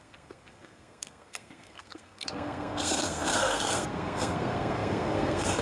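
A person slurping rice noodles: a few light clicks of chopsticks against a steel bowl, then a long loud slurp about three seconds in and a shorter one near six seconds. Under the slurps is a steady rumble that starts suddenly about two and a half seconds in.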